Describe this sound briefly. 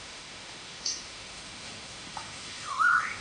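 Puppies giving short, high-pitched yips and squeals while play-fighting: four brief calls.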